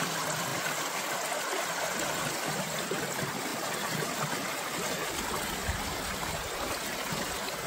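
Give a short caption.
Steady running water, like a stream trickling, as a continuous even rush with a faint high steady tone above it.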